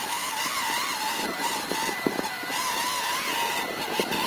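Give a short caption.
Motors and gear drives of 1/6-scale RC Jeeps whining as they crawl over rocky dirt, the pitch rising and falling with the throttle.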